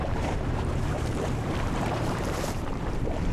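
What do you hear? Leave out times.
Wind buffeting the microphone in uneven gusts over a steady low rumble.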